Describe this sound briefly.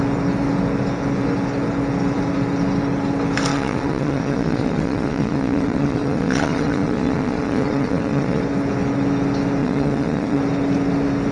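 Steady electric hum of an indoor saltwater pond's water pump.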